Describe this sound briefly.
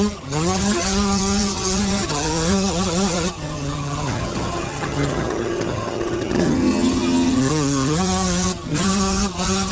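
2003 Yamaha YZ125 single-cylinder two-stroke engine revving hard as the bike is ridden around a dirt track. The pitch climbs steeply over and over, breaking off at each shift or throttle-off and falling away before climbing again. The rider suspects the engine is bogging.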